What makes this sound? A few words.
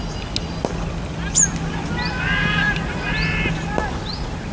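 outdoor ambience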